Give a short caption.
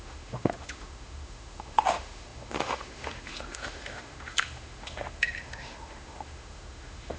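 Close-miked mouth sounds of biting and chewing crunchy food: many short, sharp crunches and wet clicks at an irregular pace, with a low steady hum underneath.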